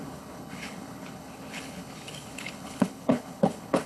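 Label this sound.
beehive parts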